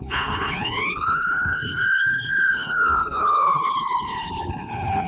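Ambulance siren wailing: one slow rise and a long fall in pitch, starting to climb again near the end, over a low rumble.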